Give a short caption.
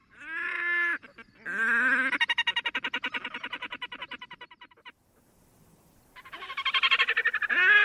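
Red-necked grebes calling in their courtship display.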